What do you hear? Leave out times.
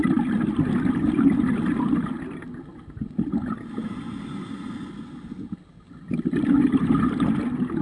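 Scuba diver breathing through a regulator underwater.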